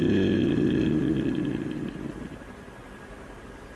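A deep male voice chanting holds a long note that wavers and fades out about two seconds in, leaving faint hiss.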